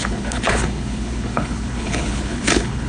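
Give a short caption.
Fingers poking and squishing thick slime, giving scattered sharp sticky clicks and crackles.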